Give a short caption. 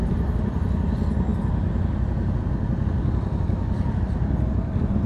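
V-twin ATV engine running while riding.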